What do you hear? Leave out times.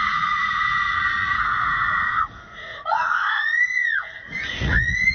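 A woman screaming while being flung on a slingshot ride.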